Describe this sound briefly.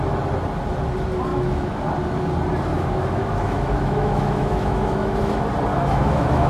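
Cabin sound of a New Flyer Xcelsior XD40 diesel bus under way: engine and drivetrain running.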